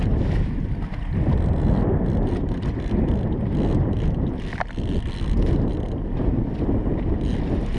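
Steady wind buffeting the camera microphone over the low rumble of the boat's outboard motor while trolling.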